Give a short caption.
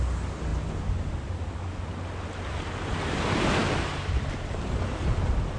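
Small waves breaking and washing up the sand at the water's edge.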